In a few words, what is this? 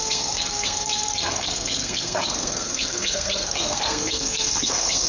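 insect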